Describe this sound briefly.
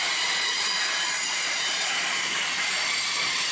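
Freight train rolling past: flatcars loaded with steel pipe and covered hoppers, their steel wheels squealing against the rails in thin, high, wavering tones.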